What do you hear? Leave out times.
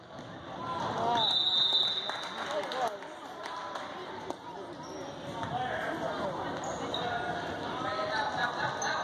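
Basketball dribbled on a hardwood gym floor under the chatter and calls of players and spectators.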